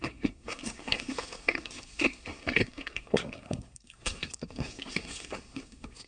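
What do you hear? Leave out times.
Close-miked chewing of a chocolate-coated choco pie.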